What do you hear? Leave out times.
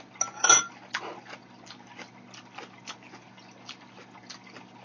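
Close-miked chewing of a mouthful of soup: many small wet mouth clicks and smacks.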